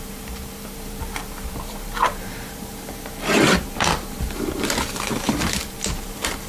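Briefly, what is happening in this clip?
Hands opening a cardboard trading-card hobby box: rubbing and scraping of fingers on the box with a series of short clicks.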